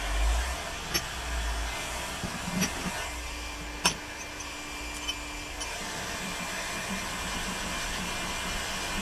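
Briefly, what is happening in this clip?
Electric heat gun blowing steadily, heating the gearbox's aluminium case so the input shaft can be refitted, with a few sharp metallic clicks and knocks from the work on the case.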